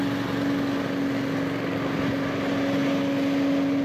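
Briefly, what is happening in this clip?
Billy Goat Z3000 stand-on blower running at speed: its 35 hp Briggs & Stratton engine and large fan give a strong steady hum over a rush of air.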